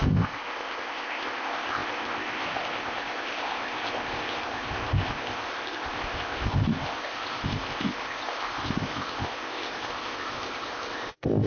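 Small mountain stream running over rocks, a steady rush of water with a few short low thumps in it. Near the end it cuts off abruptly and gives way to wind buffeting the microphone.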